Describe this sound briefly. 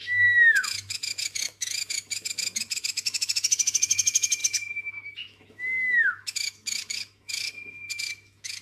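Woodpecker chick calling constantly, the begging calls of a hand-reared nestling.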